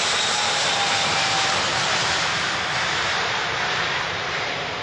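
Boeing 777 twin jet engines at takeoff thrust as the airliner rolls down the runway and lifts off: a loud, steady jet noise with a faint whine dropping slightly in pitch, easing off a little in the last couple of seconds.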